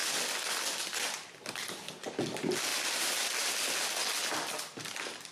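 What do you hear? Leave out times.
Sealed plastic bags of LEGO parts crinkling and rustling as they are tipped out of the set's cardboard box and pushed about on a table, the loose pieces inside clicking.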